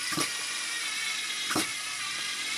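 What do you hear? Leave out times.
Black & Decker cordless screwdriver, converted to a single lithium cell, running under load as it drives a 2.5-inch screw into a wooden board. Its motor and gearbox give a steady whine, broken by a few sharp clicks.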